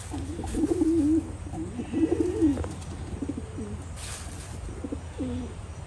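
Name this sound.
chicken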